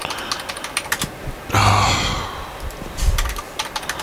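Typing on a computer keyboard: scattered key clicks, with a short rush of noise about two seconds in.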